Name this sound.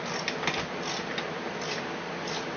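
ratchet wrench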